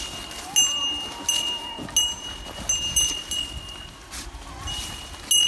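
A small metal bell jingling every second or so as it swings with walking, each strike ringing briefly at a high clear pitch, over the faint rustle of steps through bamboo grass.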